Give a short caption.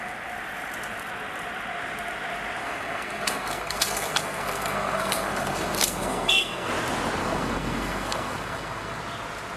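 Self-balancing scooter rolling over broken glass on wet pavement.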